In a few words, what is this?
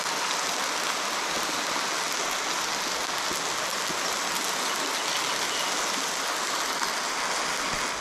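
frying sausage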